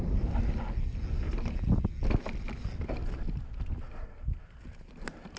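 Mountain bike descending a dirt forest trail at speed: wind buffeting the microphone over tyres rolling on dirt, with scattered knocks and rattles from the bike over bumps. The wind noise eases off toward the end.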